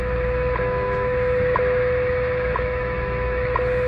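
WWV time-signal broadcast on 15 MHz coming from the speaker of a Realistic DX-100 shortwave receiver: a steady tone broken by a short tick once a second, four times, over shortwave static hiss.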